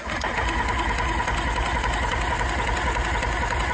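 Outboard motor being cranked over by its electric starter with a spark plug out, turning at a steady, even rhythm for a compression-gauge reading.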